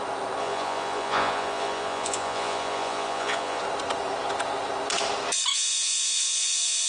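A few scattered computer keyboard and mouse clicks, the two loudest about five and a half seconds in, over a steady low room hum. Just after them the hum cuts off abruptly, leaving a quieter background with a faint high-pitched tone.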